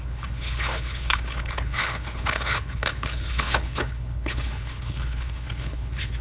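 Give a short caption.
Small scissors snipping through paper: a run of short, irregular snips, with the sheet rustling as it is turned.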